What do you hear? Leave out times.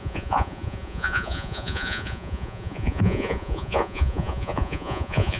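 Close-miked chewing and biting of a frozen Yonsei milk cream bun (soft bread filled with whipped cream), with scattered wet mouth clicks and smacks.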